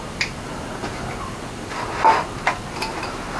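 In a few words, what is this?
spray can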